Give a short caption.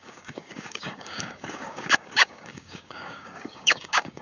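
Hooves of a trotting and cantering horse on arena sand: a soft scuffing with a few scattered sharp knocks.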